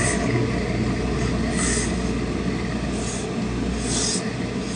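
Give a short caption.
Hose-fed industrial steam iron pressing fabric, giving about six short hisses of steam over a steady low machine hum.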